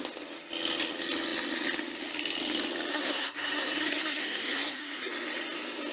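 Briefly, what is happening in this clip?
A gouge cutting a spinning softwood blank on a wood lathe: a continuous rough shaving noise over the lathe's steady hum.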